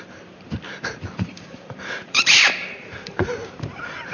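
A short, sharp breathy burst of air from a person's mouth into a close microphone, about halfway through, among faint mouth clicks; another breathy sound rises right at the end.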